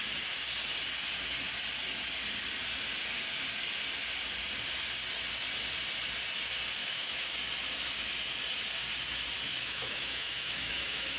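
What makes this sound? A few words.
hiss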